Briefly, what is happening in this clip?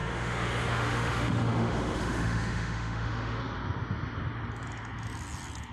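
A motor vehicle passing by.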